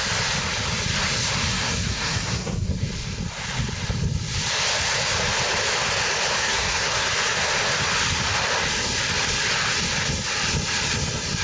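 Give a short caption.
Strong wind rushing over the microphone: a loud, rough roar that swells and eases in gusts, over a faint steady hum.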